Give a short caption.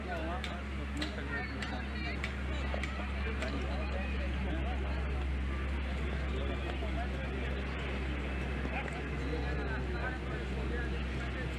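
Background chatter of people's voices over a steady low hum.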